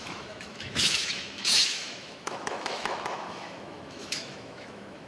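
Chinese broadsword (dao) swishing through the air in four quick cuts, the loudest about one and a half seconds in, with a few sharp taps in between.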